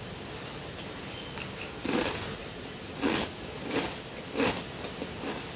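Pringles potato crisps crunching as they are bitten and chewed close to the microphone. A handful of short crunches start about one and a half seconds in, the loudest a little past the middle, then fade into smaller ones.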